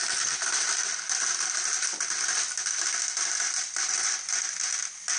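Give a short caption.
Many loose plastic Lego pieces clattering and rattling continuously as motor-driven Lego conveyors carry them along and tip them onto a sorter.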